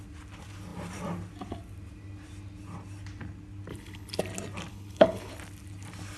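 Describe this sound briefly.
Hand mixing and squeezing soft doughnut dough in a glass bowl, the flour, butter and milk coming together: irregular squishing and patting, with small knocks against the glass.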